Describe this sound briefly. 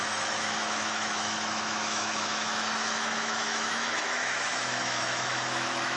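Turbodiesel engine of a 2001 Dodge Ram 2500, a 5.9-litre Cummins inline-six, running steadily under a trailer-tow load.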